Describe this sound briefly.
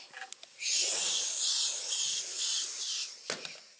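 Handling noise from a camera being fumbled right at the microphone: a quick run of clicks and knocks.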